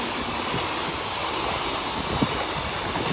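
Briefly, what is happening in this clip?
Container freight train wagons rolling past at close range: a steady rumble with irregular clacks of wheels over rail joints.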